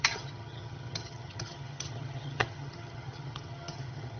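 Spatula stirring chicken pieces in a wok, with a few sharp clicks and scrapes of the spatula against the pan over a soft sizzle, and a steady low hum underneath.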